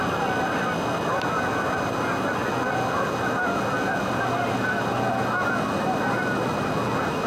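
A distant flock of Canada geese feeding, many faint honking calls overlapping in a continuous chatter. A single sharp click sounds about a second in.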